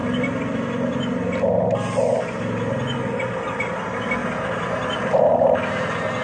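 Electric drive motors and gearboxes of a Huina 1569 RC bulldozer whirring steadily as it pushes soil with its blade. The sound gets briefly louder a few times, longest about five and a half seconds in.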